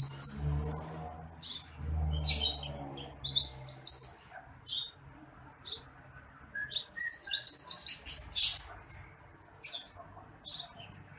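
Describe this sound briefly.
Caged branjangan apung (titimplik) singing: three bursts of rapid high twittering notes, with single chirps scattered between them.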